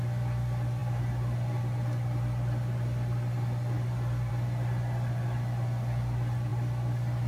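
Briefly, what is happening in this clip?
Hot air rework gun blowing steadily onto a laptop logic board's display connector to melt its solder for removal: a constant hum with airflow hiss, unchanging throughout.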